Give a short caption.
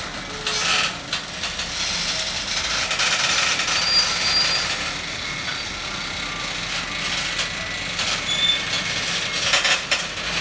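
Covered hopper cars of a freight train rolling very slowly over a grade crossing, with clicks and clacks from the wheels on the rails.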